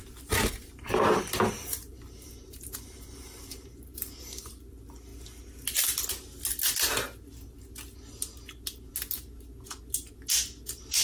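Scattered clicks, taps and short scrapes of a glass pickle jar being handled as its screw lid is twisted, with a sharp knock about half a second in. The lid is hard to turn because the hands are wet.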